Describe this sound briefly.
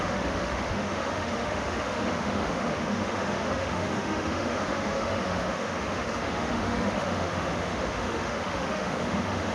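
Steady background noise: an even hiss with a low hum under it, holding level, with no distinct events.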